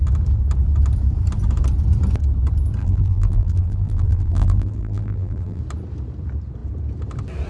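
Road and engine rumble inside a moving car's cabin, with frequent light rattling clicks from the interior. The rumble eases off about four and a half seconds in.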